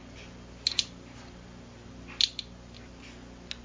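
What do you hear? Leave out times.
Small screwdriver clicking on the screws and plastic frame of a Hubsan X4 micro quadcopter as the bottom screws are backed out: scattered sharp clicks at irregular intervals, over a steady low hum.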